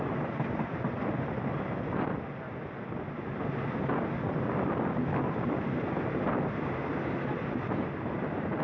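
Passenger train running along the track, heard from an open window, with wind buffeting the microphone in a loud, steady rush of noise.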